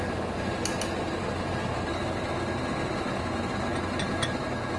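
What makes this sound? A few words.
metal clinking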